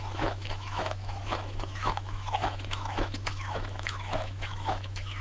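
Biting and chewing into a clump of packed, powdery ice: a rapid run of crisp crunches, several a second, over a steady low hum.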